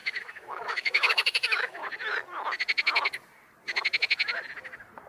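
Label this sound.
frog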